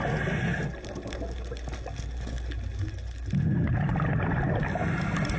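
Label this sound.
scuba regulator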